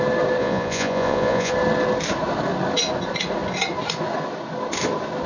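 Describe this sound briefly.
Stick (arc) welding on steel strip: a steady crackling hiss from the arc, broken by sharp metallic clicks as the electrode strikes and the steel strips are handled, over a faint steady hum.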